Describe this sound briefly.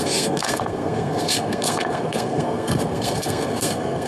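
Oracle cards being slid and flipped off the top of a deck one at a time.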